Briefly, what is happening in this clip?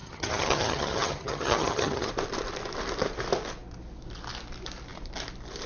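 Plastic zip-lock bags of LEGO track parts crinkling as they are handled and pushed into a plastic tackle box, with scattered clicks and knocks as the box's plastic trays are folded shut.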